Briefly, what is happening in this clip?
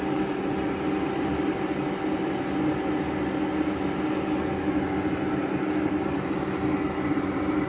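Steady mechanical hum with several constant tones, unchanging throughout, with a few faint clicks.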